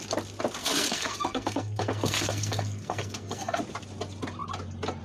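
Turkeys pecking feed from a metal pan: a quick, irregular run of beak taps with a few louder rustles, and some soft bird calls.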